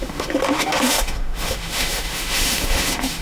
Shuffling with a ukulele
Shuffling/touching a ukulele
ukulele, fingers, nails, foley, shuffle, shuffling